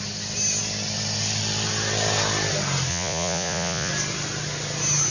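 A motor running steadily with a low hum that shifts in pitch about three seconds in.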